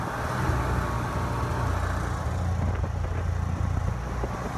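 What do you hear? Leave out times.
Snowmobile engine running steadily under way.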